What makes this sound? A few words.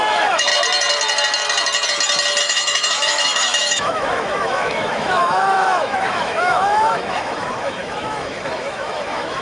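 cowbell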